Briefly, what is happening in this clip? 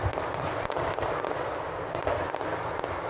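Aerial fireworks bursting in a dense stream of sharp pops and crackles.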